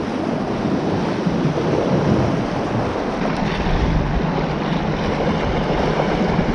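Sea washing and lapping against the shore rocks, with wind buffeting the microphone in a steady rumble.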